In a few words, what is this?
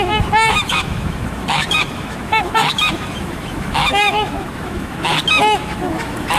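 swan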